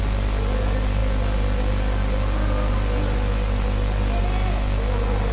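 Steady low electrical hum with an even hiss underneath: the recording's background noise while nothing else is happening.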